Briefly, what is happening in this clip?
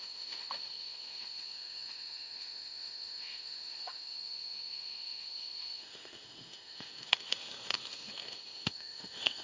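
Night-time insect chorus of crickets trilling steadily at a high pitch.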